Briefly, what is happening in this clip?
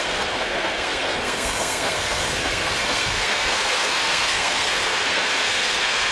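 An Intercity train hauled by an NS 1200-class electric locomotive rolling past with a steady running noise and repeated clicking of its wheels over the track.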